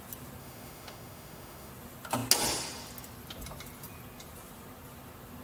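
Metal-turning lathe running with a steady low hum and scattered light ticks. About two seconds in comes a single sudden loud burst of noise that fades over about a second.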